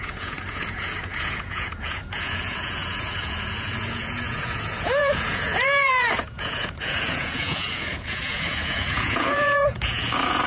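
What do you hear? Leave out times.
A radio-controlled toy monster truck's small electric motor whines as it drives, with a mechanical rattle and breaks where it stops and starts.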